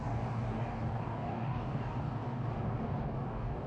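Single-turbofan jet engine of a KAI FA-50PH fighter-trainer running steadily on the runway, heard from inside the cockpit as an even drone with a low hum.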